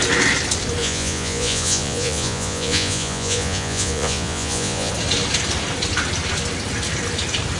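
Steady outdoor background hiss with many light, scattered ticks and patters, over a faint pulsing hum.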